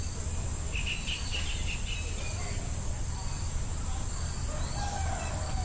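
Outdoor riverside ambience: a steady high buzz of insects with scattered short bird chirps over a low rumble. It cuts off suddenly near the end.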